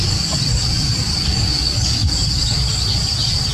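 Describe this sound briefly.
Rural outdoor ambience: insects droning steadily at one high pitch over a low rumble.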